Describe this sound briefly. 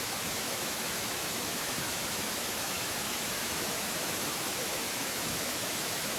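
Steady outdoor rushing hiss with no distinct events.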